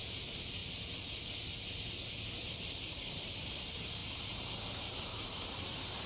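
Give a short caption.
A steady, loud, high-pitched hiss that does not change, with a faint low rumble underneath.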